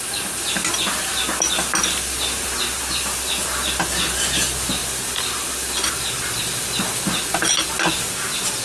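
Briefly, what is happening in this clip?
Cleaver chopping shallots on a wooden chopping board: sharp single knocks.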